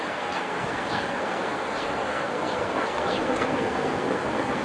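Jet airliner's engines heard from the runway end as a steady rushing roar while the aircraft rolls away down the runway. A series of short high chirps sounds over it at irregular intervals.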